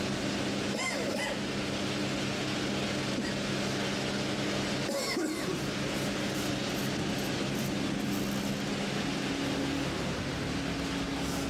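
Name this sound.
machinery hum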